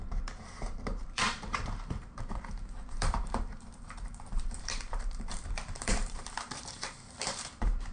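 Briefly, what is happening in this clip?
A sealed trading-card box and its packs being cut and torn open by hand: irregular crinkling and tearing of plastic pack wrappers, with sharp snaps and clicks of cardboard and cards.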